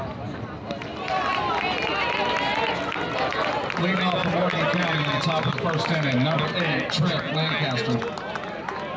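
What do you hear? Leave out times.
Indistinct voices calling out at a baseball field between pitches.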